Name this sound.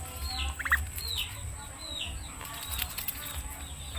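bird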